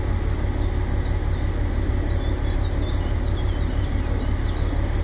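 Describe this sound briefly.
Outdoor ambience: birds call a few times and insects chirr steadily over a constant low rumble.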